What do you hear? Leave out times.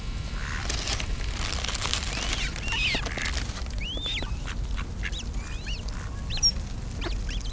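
Eurasian coots and mallards calling as they forage at close range: many short, high calls from the coots mixed with mallard quacking.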